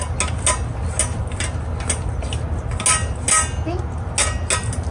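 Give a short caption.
A dachshund eating from a stainless-steel bowl set in a wire stand: irregular clinks and taps as its teeth and tongue hit the metal bowl.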